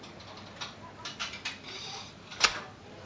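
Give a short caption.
Light handling sounds at a table: scattered clicks of tableware and brief rustles of clothing.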